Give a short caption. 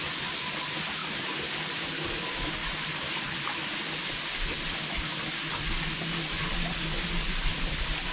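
Steady rush of flowing mountain-stream water.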